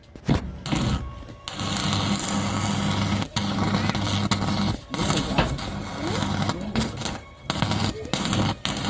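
Electric arc welder cutting through corrugated metal sheet: a steady crackling, sputtering arc over a low hum. The arc breaks off and is struck again several times.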